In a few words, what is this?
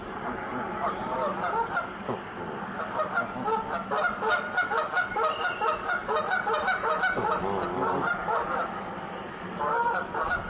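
goose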